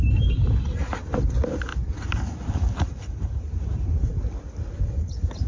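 Wind buffeting the microphone in a steady low rumble, with a few light taps and clicks from handling in the first half.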